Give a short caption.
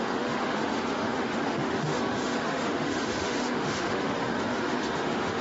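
Steady background hiss, with light handling noises.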